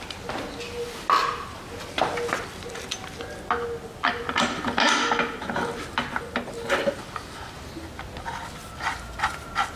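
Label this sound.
aerosol spray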